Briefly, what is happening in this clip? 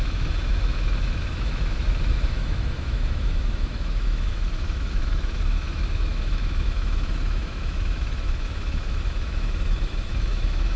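Motorcycle under way, heard from a rider-mounted camera: a heavy wind rumble on the microphone over a steady engine note.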